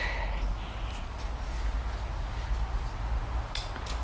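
Handling noise from a folding e-bike being folded by hand: a short scrape or rustle at the start and a single sharp click near the end, over a steady low rumble.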